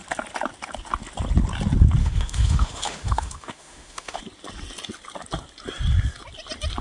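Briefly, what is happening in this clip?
A mother goat's low calls to her newborn kid as she licks it, a few deep murmuring sounds.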